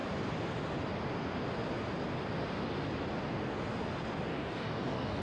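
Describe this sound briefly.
Falcon 9 rocket venting propellant vapour on the launch pad: a faint steady hiss.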